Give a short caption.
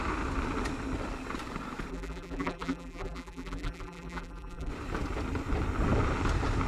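Wind buffeting the camera microphone on a mountain bike descending a dirt trail, with tyre noise on the dirt and scattered small clicks and rattles.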